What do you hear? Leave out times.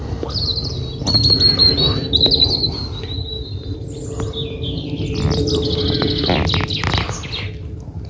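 Wild birds singing.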